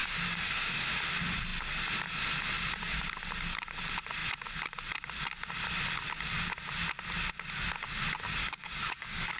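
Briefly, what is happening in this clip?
Cessna 150's four-cylinder Continental O-200 engine and propeller running as the plane rolls along the runway, heard from a camera under the wing, with crosswind gusts buffeting the microphone.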